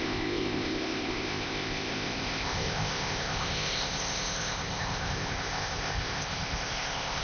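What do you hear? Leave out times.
Steam-plant boiler-room machinery running steadily: a loud whir with a low hum underneath.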